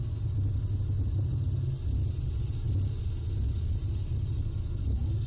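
Wind buffeting the phone's microphone: a loud, continuous low rumble that rises and falls without a break.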